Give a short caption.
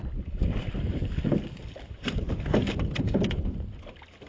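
Low rumble of wind and water around a small aluminum boat, broken by a series of sharp knocks and thumps on the aluminum as a freshly landed walleye flops on the boat floor.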